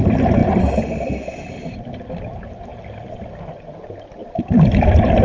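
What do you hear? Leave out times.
A scuba diver breathing through a regulator underwater, recorded close to the camera.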